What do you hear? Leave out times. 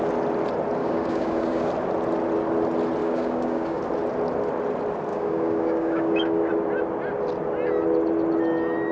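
Ambient soundscape.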